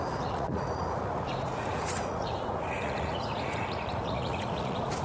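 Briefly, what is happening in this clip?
Steady outdoor background noise.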